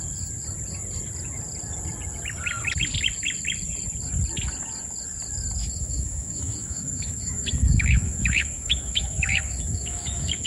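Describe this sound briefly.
Rural dusk ambience: birds chirping in short rapid trills and scattered single calls, over a steady high-pitched drone of insects.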